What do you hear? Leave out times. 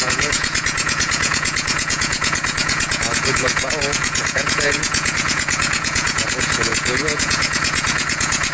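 Small engine driving an irrigation water pump, running steadily with an even, fast firing beat, with water rushing from the pump outlet.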